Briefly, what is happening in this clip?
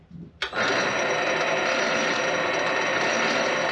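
A switch clicks.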